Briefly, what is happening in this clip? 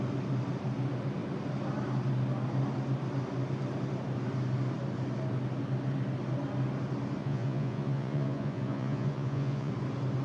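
New York City subway train running, a steady low hum over a noisy rumble.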